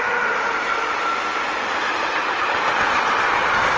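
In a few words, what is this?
freight train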